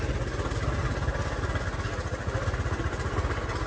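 Small motorcycle engine running steadily, with a fast, even low putter.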